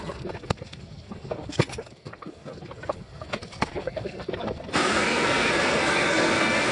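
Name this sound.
vacuum cleaner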